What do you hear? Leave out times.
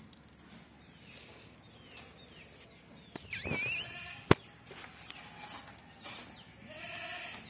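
A young kitten meowing repeatedly, high cries that rise and fall in pitch.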